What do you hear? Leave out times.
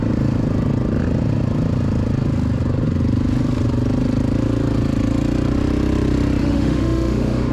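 ATV engine running steadily under way, its note wavering up and down a little with the throttle.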